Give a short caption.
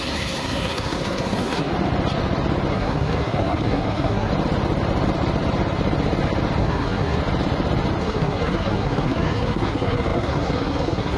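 Homemade circular sawmill running steadily, its large spinning blade ripping a big sengon (albizia) log lengthwise. A higher whine from the blade in the wood comes and goes with the cuts.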